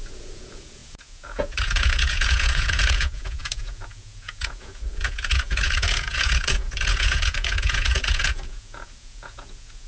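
Typing on a computer keyboard: two quick runs of keystrokes, with a few single key clicks between and after.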